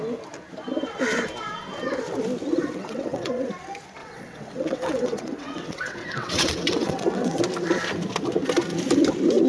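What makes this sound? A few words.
pigeon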